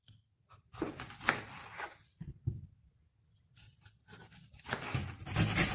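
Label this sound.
grater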